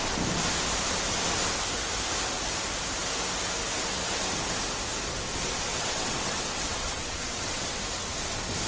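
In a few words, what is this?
noise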